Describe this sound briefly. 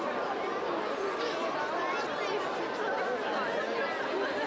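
Crowd chatter: many people talking at once, a steady dense babble of overlapping voices.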